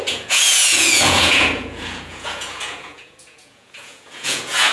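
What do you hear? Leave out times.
Cordless drill driving screws through a gypsum board into the ceiling framing, in short whirring bursts.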